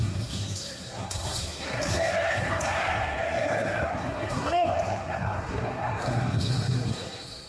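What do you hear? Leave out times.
A basketball being dribbled on a wooden court during play, repeated thuds echoing in a large gym. Players' voices call out over it.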